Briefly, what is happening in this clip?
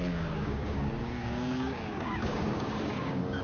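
Dirt bike engines revving hard, their pitch climbing and dropping again and again as the bikes accelerate and shift.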